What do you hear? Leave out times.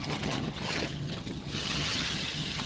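Seed bag rustling.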